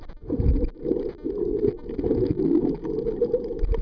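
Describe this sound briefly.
Muffled underwater noise picked up through a waterproof camera housing: a steady dull rumble of moving water.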